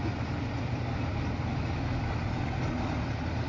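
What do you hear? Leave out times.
Komatsu bulldozer's diesel engine running steadily under load.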